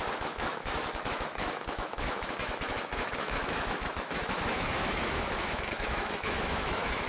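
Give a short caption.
A 100,000-shot firecracker string burning down, its crackers going off in a dense, unbroken rattle of bangs.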